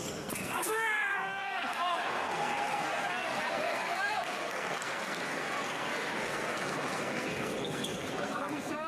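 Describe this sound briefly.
Fencing footwork in a large hall: shoes squeaking and stamping on the piste.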